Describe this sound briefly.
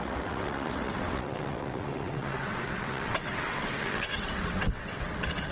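Location sound beside a stationary W-class tram.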